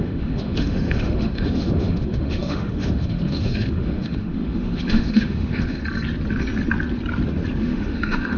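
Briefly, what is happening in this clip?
Mountain bike riding along a dirt forest singletrack: a steady low rumble of tyres on the trail, with constant small rattles and clinks from the bike's chain and frame over the bumps.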